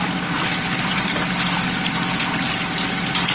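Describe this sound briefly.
A Maxi 84 sailboat's inboard engine running steadily under way at low harbour speed. It gives a constant low running note with a thin, steady whine above it, over a rushing hiss.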